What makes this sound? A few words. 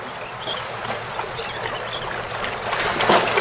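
bird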